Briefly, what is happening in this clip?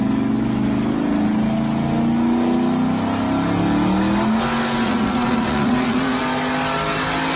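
Twin-turbocharged Ford 4.6 two-valve V8 in a Mustang GT running on a chassis dyno.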